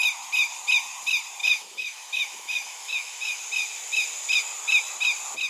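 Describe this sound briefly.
Greater yellowlegs alarm call.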